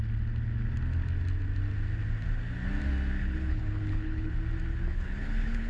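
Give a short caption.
Yamaha Sidewinder snowmobile's turbocharged three-cylinder four-stroke engine running at trail speed, heard from aboard the sled.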